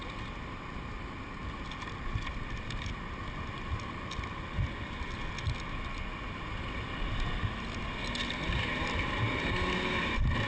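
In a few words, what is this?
climbing gear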